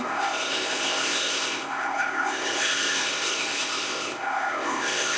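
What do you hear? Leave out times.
Bowl gouge cutting a wooden bowl blank spinning on a lathe.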